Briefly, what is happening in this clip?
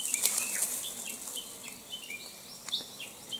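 Small birds chirping: a quick, continuous run of short high notes, many of them dropping in pitch, with a few faint sharp clicks among them.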